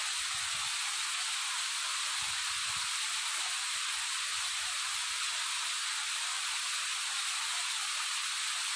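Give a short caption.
Waterfall rushing steadily: an even, unbroken high hiss of falling water with almost no low rumble.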